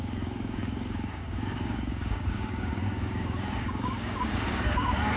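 Sur-ron X electric dirt bike straining up a hill of soft sand, its electric motor and chain drive whirring and the rear tyre churning the sand, getting louder toward the end as it nears.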